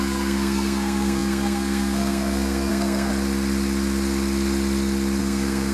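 Mirka random orbital sander running at a steady pitch with its disc against the body panel, sanding body filler and paint back to bare steel.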